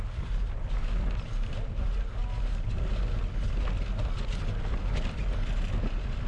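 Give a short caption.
Wind rumbling over an action camera's microphone as a mountain bike rides rough dirt and rock singletrack, with tyre noise and frequent rattles and knocks from the bike over the bumps.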